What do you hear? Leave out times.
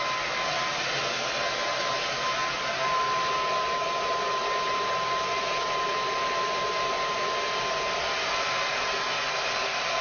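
Blow dryer running steadily, blowing air over a dog's wet coat: an even rushing hiss with a steady whine on top.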